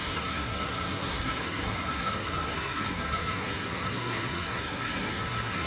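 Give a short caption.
Steady background hum and hiss with a faint, even high whine, unchanging throughout and with no distinct knocks or footsteps standing out.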